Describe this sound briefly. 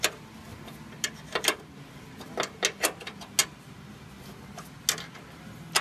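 Irregular sharp clicks and taps, some in quick clusters, from hands working a bolt on a 1965 Mustang's hood hinge. A steady low hum runs underneath.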